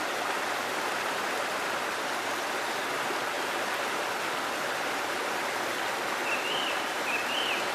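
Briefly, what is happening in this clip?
Shallow rocky stream rushing over boulders and spilling down small cascades, a steady, even water noise.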